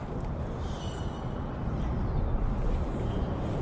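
Steady low rumble of road traffic, with a faint brief high thin sound about a second in.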